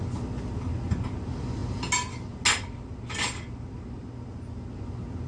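Steel tire irons clinking three times against a dirt bike's wheel rim, a little over half a second apart, while the rear tire's bead is levered onto the rim, over a steady low hum.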